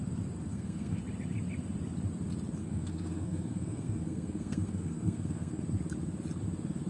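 Steady low outdoor rumble with a thin, constant high-pitched whine above it and a few faint clicks.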